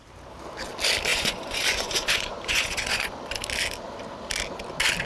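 A hand rummaging through a small plastic compartment tackle box: a string of plastic clicks, rattles and scrapes, starting about a second in.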